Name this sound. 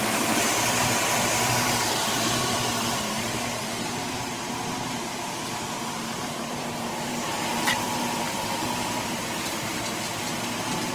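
truck engine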